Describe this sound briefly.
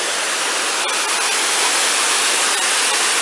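Rushing stream cascading over boulders in a small waterfall: a steady, even rush of water.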